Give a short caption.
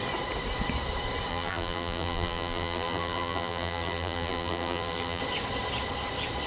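Steady forest ambience: a constant drone of several high steady tones over a low rumble.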